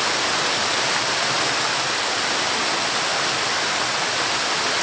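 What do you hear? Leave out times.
A waterfall's rushing water, loud and unchanging.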